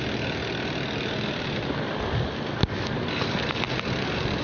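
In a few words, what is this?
road traffic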